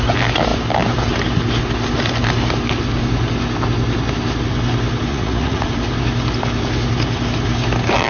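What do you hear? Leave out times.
Rustling of a fabric carry bag and the rasp of its front-pocket zipper being worked by hand, in short scattered bursts, over a steady low machine hum.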